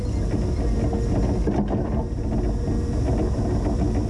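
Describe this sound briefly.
Linde H20 EVO forklift running steadily while plowing snow, with scattered knocks.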